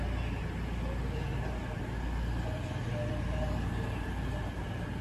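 EMR Intercity diesel multiple unit moving through the station, its diesel engines giving a steady low drone.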